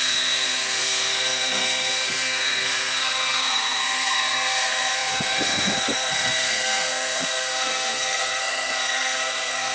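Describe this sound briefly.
Electric Class 90 radio-controlled model helicopter in flight: a steady high whine from its motor and rotors, the pitch sliding up and down as it manoeuvres and passes by.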